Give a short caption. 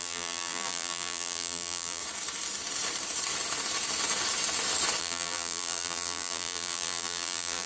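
Electric arc welding on steel.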